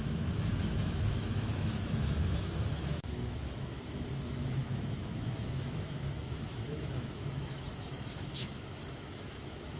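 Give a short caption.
Steady low background rumble.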